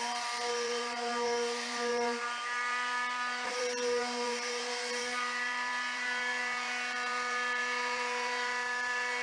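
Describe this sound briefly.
Handheld electric orbital sander running steadily on a cabinet door, its motor giving an even whine over the rasp of the pad on the surface.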